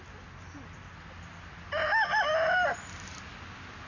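A rooster crowing once, a loud call of about a second that rises, wavers twice and falls away at the end.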